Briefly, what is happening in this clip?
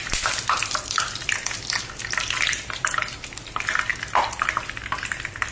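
Potato fritters (perkedel) frying in hot oil in a nonstick wok.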